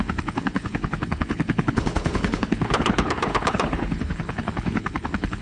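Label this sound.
ringback tone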